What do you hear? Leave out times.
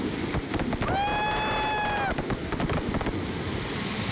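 Fireworks display bursting close overhead: dense, continuous crackling and popping of crackle-effect shells, with heavier bangs among them.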